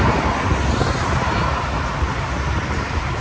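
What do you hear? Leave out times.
Road traffic noise at a city intersection: a steady rumble of cars.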